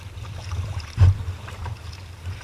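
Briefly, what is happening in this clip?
Choppy water slapping and splashing against a kayak's hull under way, over a steady low rumble. A few sharp knocks stand out where waves hit the hull.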